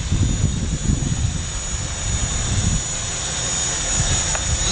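Scarab MultiWii quadcopter's electric motors and propellers whining steadily as it hovers low, with wind rumbling on the microphone.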